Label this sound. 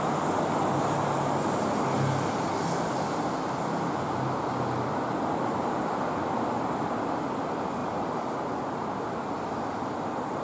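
road traffic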